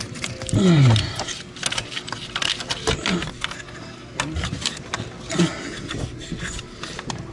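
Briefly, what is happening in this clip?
Hand work on parts and tools: scattered clicks, knocks and light clatter.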